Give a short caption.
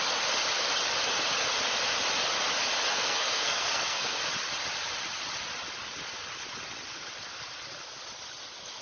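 Pumped stormwater gushing from a row of outlet pipes and splashing down a concrete-lined slope into a retention basin.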